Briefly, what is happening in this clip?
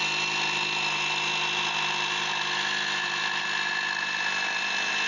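Ridgid Octane 18V brushless cordless jigsaw running at a steady speed as its blade cuts through a plywood sheet, a steady high whine over the blade's rattle.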